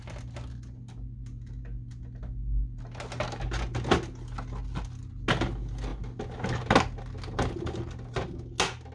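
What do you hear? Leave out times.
Plastic snap-fit tabs clicking and the plastic top cover of a Canon Pixma MG6220 printer clattering as it is unclipped and worked loose by hand: irregular sharp clicks and knocks.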